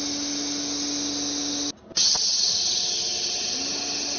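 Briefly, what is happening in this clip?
TIG welding arc on stainless steel from a Miller Dynasty 210 DX running DC at about 120 amps.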